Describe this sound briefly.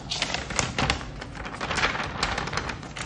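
Rigid cardboard gift box handled and its hinged lid opened, with a few taps and knocks.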